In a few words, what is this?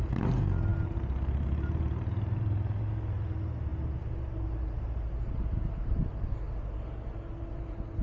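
engine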